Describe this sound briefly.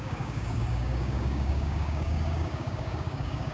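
Road traffic and motorcycle engine noise heard while riding a motorbike along a city street.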